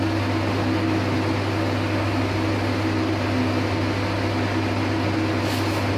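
Steady low hum with an even hiss, from a running electric motor. Faint light brushing strokes come about five and a half seconds in.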